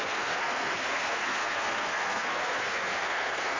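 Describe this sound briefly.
Applause from a roomful of schoolchildren: many hands clapping together in a steady, unbroken patter.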